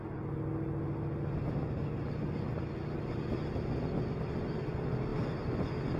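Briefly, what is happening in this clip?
Car engine and road noise while driving, with some wind on the microphone.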